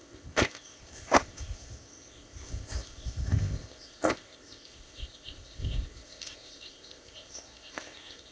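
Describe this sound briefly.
Green grass stalks being snapped off by hand: irregular sharp snaps scattered through quiet outdoor air, with a few low rumbles of wind or handling on the microphone.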